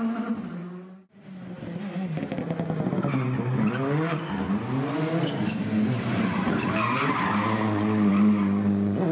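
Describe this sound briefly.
Turbocharged four-cylinder rally car engines working hard through a tight street corner, pitch climbing and falling with throttle and gear changes.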